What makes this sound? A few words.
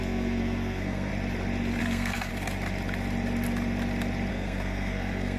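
excavator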